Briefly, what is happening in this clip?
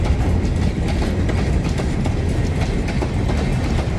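Empty covered grain hopper wagons of a freight train rolling past at speed: a steady rumble of steel wheels on rail with continuous clickety-clack over the rail joints.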